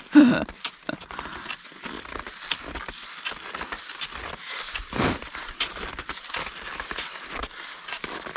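Cross-country skis and poles crunching and scraping in snow, an irregular run of small crunches and clicks, with a louder whoosh about five seconds in.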